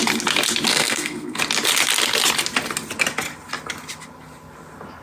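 Thin plastic bag crinkling and crackling as a camcorder battery pack is unwrapped from it by hand, a quick run of small crackles that dies away in the last second or two.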